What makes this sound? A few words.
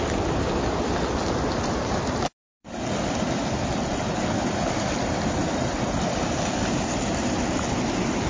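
river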